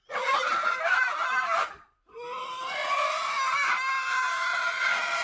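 Domestic pig squealing in distress while held down with its legs tied for slaughter: two long, high-pitched squeals, the second longer.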